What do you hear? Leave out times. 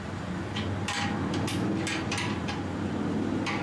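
Irregular knocks and clanks of parts being handled and fitted together while assembling a sewing-machine table and stand, over a steady low rumble of traffic.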